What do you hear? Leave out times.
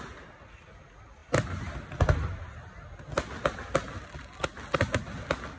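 Aerial firework shells bursting.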